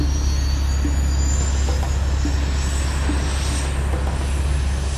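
TAI KAAN twin-engine jet fighter taxiing: steady low engine rumble with a high turbine whine that slowly rises in pitch.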